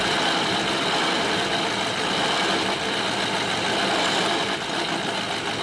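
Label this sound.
diesel engine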